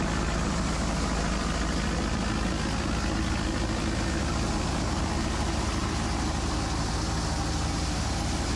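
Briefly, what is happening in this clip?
Tractor-driven thresher running steadily under load while crop is fed in: the tractor's engine turning the machine's drum through the PTO, an even, unbroken machine din.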